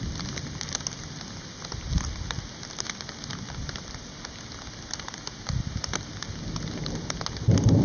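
Light rain in a thunderstorm: scattered single raindrops ticking, with low thunder rumbling that swells and grows louder near the end.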